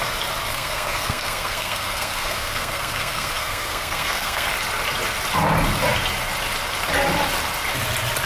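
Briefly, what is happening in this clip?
Rice, butter and cheddar sizzling faintly in a cast-iron skillet.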